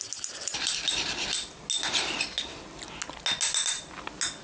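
A metal spoon stirring thick, cornstarch-based fake blood in a small ceramic ramekin, clinking irregularly against the sides and bottom of the dish with short ringing ticks.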